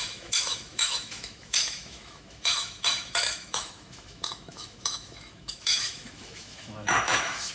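Metal spoon clinking and scraping against a ceramic plate, knocking chopped garlic and onion off into a saucepan: a series of sharp, irregular clinks, with a louder cluster about seven seconds in.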